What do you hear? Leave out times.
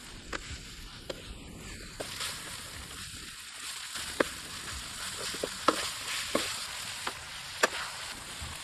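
Frog meat and greens sizzling in a steel wok while a spatula stirs them, scraping and clacking against the pan many times.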